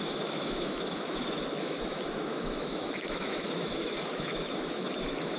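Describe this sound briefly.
River water running steadily.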